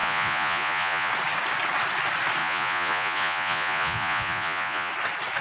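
Audience applauding: many people clapping together at an even, steady level, easing off slightly toward the end.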